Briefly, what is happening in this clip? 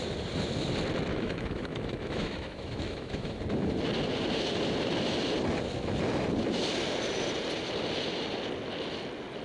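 Air rushing over the microphone of a miniwing pilot in fast flight, a steady buffeting that swells and dips in gusts.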